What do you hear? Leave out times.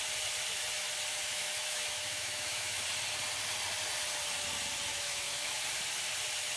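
INGCO electric angle grinder running steadily with an abrasive disc grinding and sanding the steel head of a ball peen hammer: a steady motor whine under a continuous grinding hiss.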